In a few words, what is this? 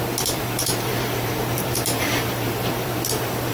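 computer mouse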